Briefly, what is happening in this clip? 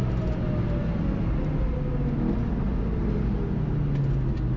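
In-car sound of a VW Golf 7 GTI TCR's turbocharged four-cylinder engine on track.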